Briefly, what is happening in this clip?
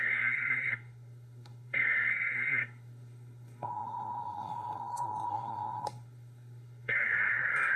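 Emergency Alert System alert opening: three short warbling SAME header data bursts, a brief two-tone beep, three more data bursts.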